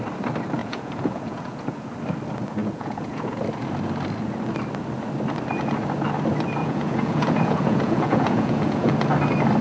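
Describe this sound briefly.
Open game-drive vehicle driving over a rough dirt track.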